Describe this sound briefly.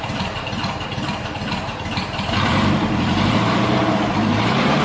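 Volkswagen Beetle's air-cooled flat-four engine running through a custom exhaust with twin tailpipes: it idles with a pulsing beat.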